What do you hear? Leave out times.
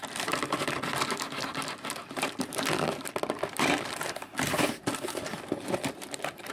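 Clear packing tape and a small cardboard box crinkling and tearing as the box is pulled open by hand, in irregular bursts of rustling and crackling.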